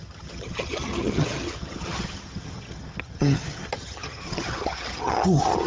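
Water splashing and sloshing as a large carp is brought in at the bank, with a man breathing hard after the fight. Two short sounds falling in pitch come about three and a half and five and a half seconds in.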